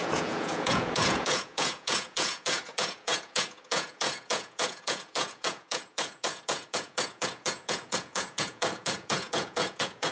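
Metal hammer striking the edge of a clamped sheet of diamond plate, about four blows a second, starting a little over half a second in. The blows work the plate's edge over to form a straight folded lip.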